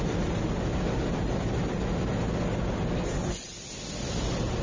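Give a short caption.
KAI CC 206 diesel-electric locomotive standing with its engine running: a loud, steady rumble and hum.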